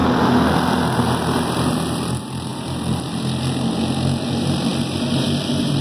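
Small engines of a pack of racing go-karts running together on a dirt oval, a steady droning blend of many engines. It dips a little about two seconds in, then swells again.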